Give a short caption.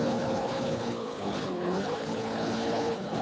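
The engine of a 1965 Chevy mega truck running hard at high revs under full load while pulling a sled.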